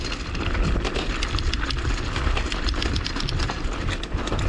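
Bicycle rattling and clattering over rough ground, with irregular clicks over a steady low rumble.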